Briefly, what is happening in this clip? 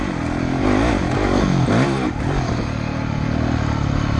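Yamaha dirt bike engine being ridden, heard from the rider's helmet.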